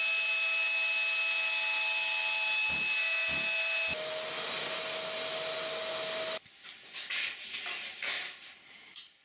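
Plunge router running at speed, routing out a small wooden control-cavity cover against a template, with a steady high whine over a rushing noise. The router stops abruptly about six and a half seconds in, followed by a couple of sharp knocks.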